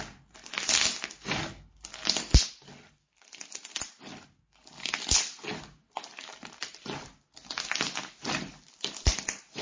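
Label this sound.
slime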